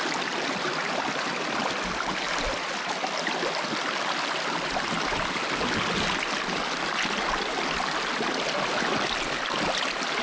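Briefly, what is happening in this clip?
A flooding brook rushing steadily as someone wades across it in rubber boots.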